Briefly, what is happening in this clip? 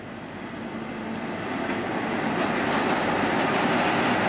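Freight train of an FS D 345 diesel-electric locomotive hauling hopper wagons, passing over a level crossing.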